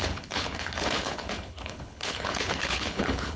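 Plastic snack packet crinkling in the hand as it is held up and set down on the table, in a run of irregular rustles.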